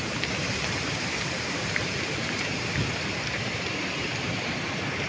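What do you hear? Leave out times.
Steady rain falling on forest and wet ground, a continuous even hiss with a few faint drop ticks scattered through it.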